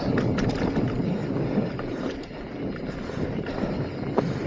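Mountain bike descending a rocky trail: a steady low rush of tyres and wind, with scattered sharp clicks and knocks as the bike rattles over rocks.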